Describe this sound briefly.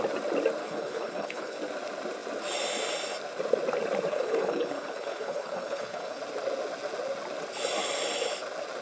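Scuba diver breathing through a regulator, heard underwater.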